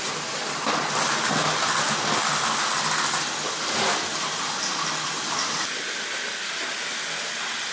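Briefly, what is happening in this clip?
Several Plarail battery-powered toy trains running at once on plastic track: a steady whirring hiss of small geared motors and plastic wheels, with occasional sharp clacks.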